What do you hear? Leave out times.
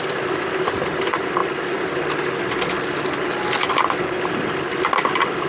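A cured epoxy resin slab being worked loose from its plastic mould by hand: irregular clicks and knocks of hard resin and plastic, with a few short scraping stretches.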